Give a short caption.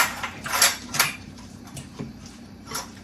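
A fork mashing bananas in a glass mixing bowl.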